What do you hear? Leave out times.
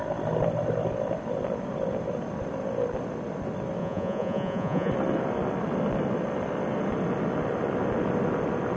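Fresh Breeze Monster paramotor engine running at low power, its pitch wavering slightly, over wind and rolling noise as the trike rolls out on grass.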